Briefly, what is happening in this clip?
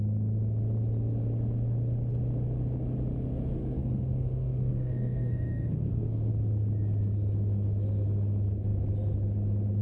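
Race car engine heard from inside the cabin, running loud and hard under way.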